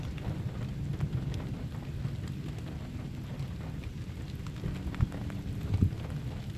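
Steady rain falling, with many scattered sharp drop taps and a few louder ones near the end.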